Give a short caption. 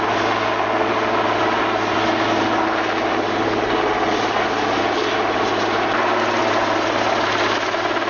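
Super Puma helicopter hovering low, its rotor and turbines running with a steady, loud drone and a thin high whine, while a rescue swimmer is winched down from it.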